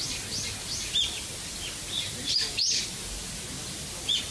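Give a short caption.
Japanese white-eye calls.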